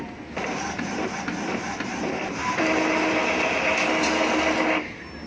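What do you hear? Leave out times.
Epson L3153 EcoTank inkjet printer printing a nozzle-check test page: the print-head carriage and paper-feed mechanism run in short spells.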